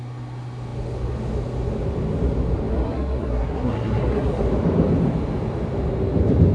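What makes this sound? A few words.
train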